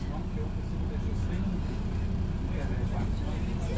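Steady low rumble of a city bus's engine heard from inside the passenger cabin.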